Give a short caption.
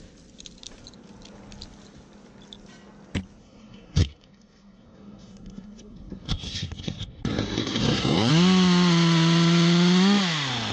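Top-handle chainsaw engine.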